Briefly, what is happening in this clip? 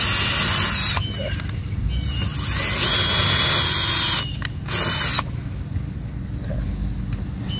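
Cordless drill running a 1/8-inch bit into the sheet-metal edge of a truck door, drilling pilot holes for self-tapping screws. It whines in four runs, stopping and starting, with the pitch rising as it speeds up.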